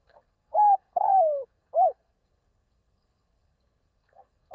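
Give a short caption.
Spotted dove cooing.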